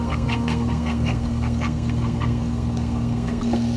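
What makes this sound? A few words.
dog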